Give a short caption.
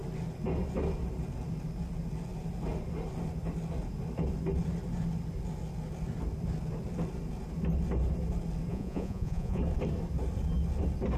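Sleeper express train heard from inside a passenger coach as it pulls out of a station and gets under way: a steady low rumble.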